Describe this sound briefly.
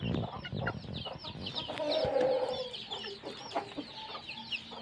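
Young chickens feeding together from a plastic tray: a constant stream of short, high cheeping calls and clucks over many quick pecking taps.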